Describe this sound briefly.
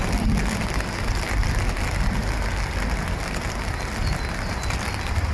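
Outdoor garden ambience: a steady hiss with an uneven low rumble of wind on the microphone.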